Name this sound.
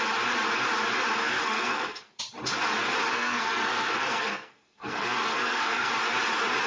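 blender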